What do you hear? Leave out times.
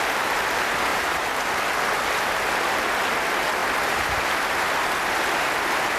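A large audience applauding steadily, the clapping holding at an even level without a break.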